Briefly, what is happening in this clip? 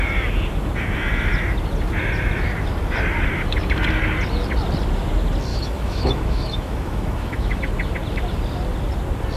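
Hooded crows cawing.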